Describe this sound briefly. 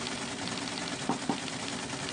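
Teletype Model 33 ASR running, its paper-tape punch punching out an assembled program tape with a steady, fast mechanical chatter and several sharper clacks along the way.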